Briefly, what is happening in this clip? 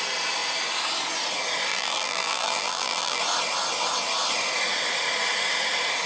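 Hand-held propane torch burning with a steady rushing hiss as its flame is played over a freshly thrown clay bowl to stiffen it.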